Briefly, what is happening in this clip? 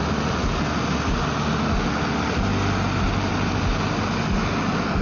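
Portable gas camping stove burning, a steady hiss with a low rumble under it.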